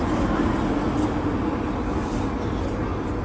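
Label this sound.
background noise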